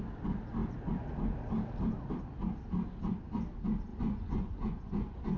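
Steam train running with a steady rhythmic beat of about four pulses a second, over a constant hiss of steam.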